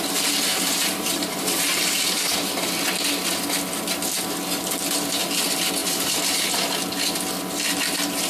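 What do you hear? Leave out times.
Aluminium foil crinkling and rustling in irregular bursts as it is unwrapped by hand from a small plastic pot, over a faint steady electrical hum.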